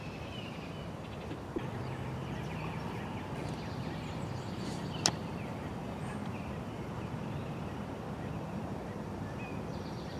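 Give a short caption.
Birds singing.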